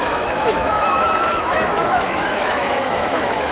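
Large street crowd talking and calling out all at once, a steady babble of many overlapping voices with no single clear speaker.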